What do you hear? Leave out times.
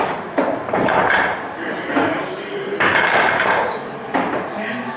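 Pool balls clacking against one another as they are gathered and racked on a coin-op bar pool table, with many sharp knocks scattered irregularly, over background chatter.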